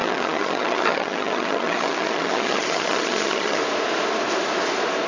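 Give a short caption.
Hitachi 350 long-reach demolition excavator (Kiesel KMC 400) running its diesel engine and hydraulics, a steady dense machine noise.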